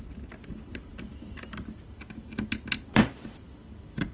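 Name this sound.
screwdriver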